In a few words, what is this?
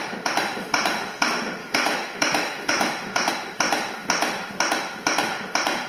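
CPR manikin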